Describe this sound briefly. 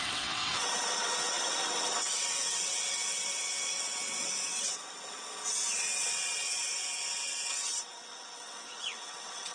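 Large water-sprayed circular saw blade grinding through a granite block, a steady harsh rasping of blade on stone. Its tone and loudness change abruptly several times.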